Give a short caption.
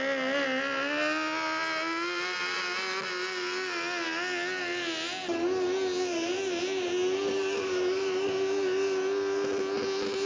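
Motorcycle-engined garden pulling tractors on a pull.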